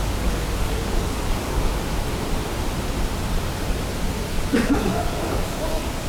Lipa, Lipa, Polska - Ruiny Zamku w Lipie - Dźwięk zastygły w czasie.
Projekt „Dźwięk zastygły w czasie” jest twórczym poszukiwaniem w muzyce narzędzi do wydobycia i zmaterializowania dźwięku zaklętego w historii, krajobrazie, architekturze piastowskich zamków Dolnego Śląska.Projekt dofinansowany ze środków Ministerstwa Kultury i Dziedzictwa Narodowego.